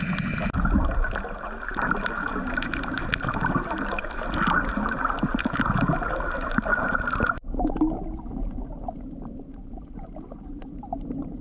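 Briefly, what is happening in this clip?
Muffled underwater sound from a snorkeling camera: low water sloshing and gurgling.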